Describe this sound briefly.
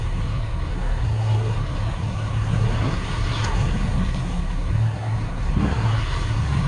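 A boat motor running at a steady low hum.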